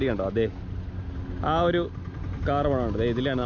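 A man talking, in short phrases with pauses, over a steady low hum.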